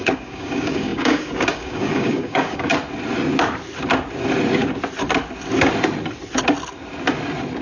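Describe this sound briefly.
Sewer inspection camera's push cable being pulled back by hand and coiled into its reel: irregular rubbing and clattering with many small clicks.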